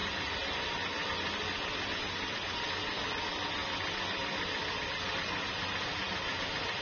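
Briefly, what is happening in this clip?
Band sawmill blade cutting lengthwise through a jackfruit log, a steady even sawing hiss over the hum of the mill's motor.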